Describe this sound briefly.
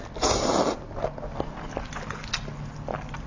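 A person slurping up mouthfuls of spicy noodles and chewing them, with many small wet clicks between.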